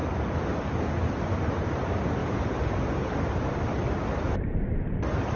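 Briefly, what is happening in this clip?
Fast mountain creek rushing over rocks in a steady, even wash of whitewater.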